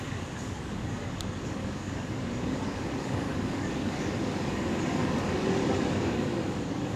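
A bus engine rumbling as the bus pulls away, over steady traffic noise; the rumble grows a little louder in the second half.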